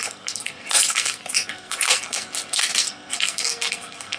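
A chocolate bar's wrapper being torn open and crinkled by hand: a run of irregular crackles and rustles, loudest about one and two seconds in.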